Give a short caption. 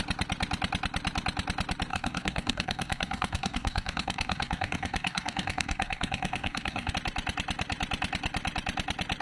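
Old black Peter diesel engine running steadily under load with a rapid, even exhaust beat, belt-driving an irrigation water pump.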